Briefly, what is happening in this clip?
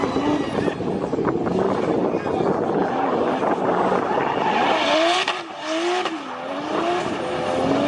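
BMW E36 coupe drifting: its engine revs up and down again and again as it slides, with tyres spinning and squealing on the asphalt.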